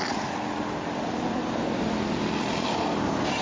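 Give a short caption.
Suzuki ATV engine revving up and down as the quad drives and slides on snow, its pitch rising and falling with the throttle.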